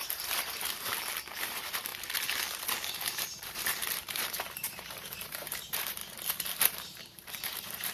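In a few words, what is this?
plastic bag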